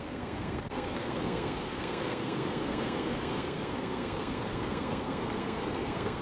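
Stormy sea: heavy surf breaking on a sand beach, with wind buffeting the microphone. It is a steady, dense wash of noise that turns fuller and hissier about half a second in.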